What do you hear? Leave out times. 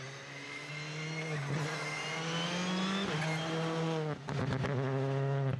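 Rally cars driving flat out on a tarmac stage, engines revving hard up through the gears with quick drops at each gear change and lifts for corners.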